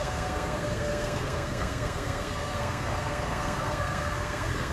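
Steady roar of a high-pressure gas wok burner.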